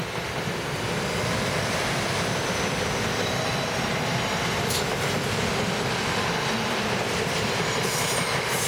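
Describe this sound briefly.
SEPTA Silverliner IV electric multiple-unit commuter train passing close by: a steady rumble and clatter of wheels over the rails.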